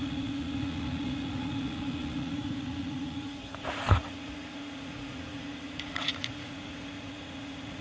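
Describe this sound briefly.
A vacuum cleaner running steadily with a constant hum and rushing air, supplying the draft for a miniature clay rocket stove burning toothpicks. A few sharp clicks and knocks are heard.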